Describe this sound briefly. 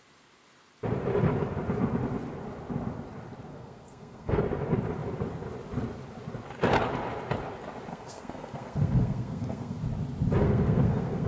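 Thunder over steady heavy rain.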